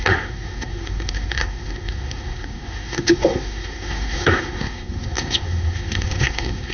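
Scattered light clicks and knocks as a stand mixer's stainless-steel bowl and flat beater are handled, over a faint steady low hum.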